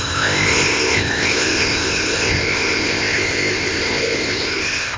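DeWalt cordless drill running steadily as it bores through a single-thickness wooden drawer front, its motor whine wavering slightly in pitch; it stops about five seconds in.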